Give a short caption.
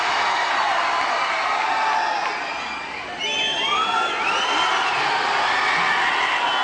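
Large hall full of students cheering and shouting, with high whoops rising and falling over the din.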